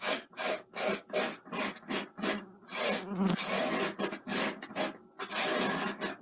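Painting knife scraping and spreading oil paint across a canvas in rasping strokes: short quick strokes about two to three a second, then a few longer drawn-out strokes.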